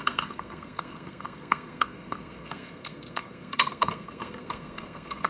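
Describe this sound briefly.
Small irregular clicks and ticks of a screwdriver turning small mounting screws into a hard drive's metal casing, the screws snugged down through silicone grommets.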